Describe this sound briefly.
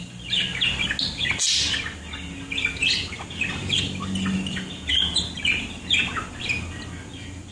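Budgerigar chirping and chattering softly in a near-continuous stream of quick, short notes, with a few sharper, louder chirps scattered through.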